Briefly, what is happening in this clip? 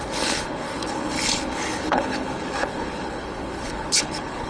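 Handling of an antique hand-crank sewing machine's wooden base: a few knocks and clicks as it is turned over.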